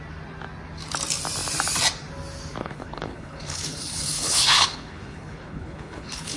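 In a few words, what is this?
small motor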